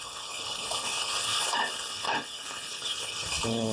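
Longaniza sausage and chopped vegetables sizzling in a hot frying pan. Two sharp knocks of a knife against the pan come about two seconds in as the food is stirred.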